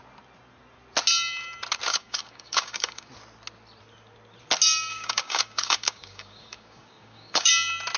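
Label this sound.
airsoft rifle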